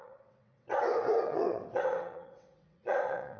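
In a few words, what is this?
dog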